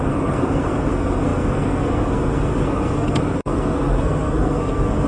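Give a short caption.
Steady engine and tyre noise inside a car cruising at about 50 km/h, heard through a dashcam's microphone.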